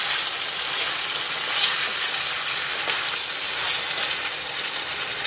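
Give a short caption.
Mutton frying in its fat in a karahi, the gravy cooked down, sizzling while being stirred.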